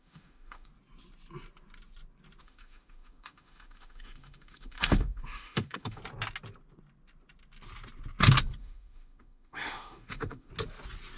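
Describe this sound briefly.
Hard plastic dash switch panel and its wiring-harness connectors clicking and rattling as they are worked loose and unplugged by hand; the factory connectors are really tight.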